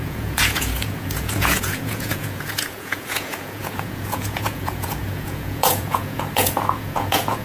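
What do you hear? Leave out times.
Sticky slime being stretched, folded and kneaded by hand: scattered wet clicks and crackles as it pulls apart and presses together.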